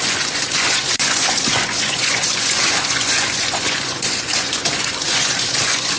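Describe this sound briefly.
Wet squishing and splatting of raw chicken pieces being kneaded by a plastic-gloved hand in a soy sauce and sake marinade in a stainless steel bowl, a rapid run of small wet clicks.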